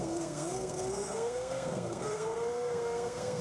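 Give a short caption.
Fourth-generation Chevrolet Camaro drag car doing a burnout.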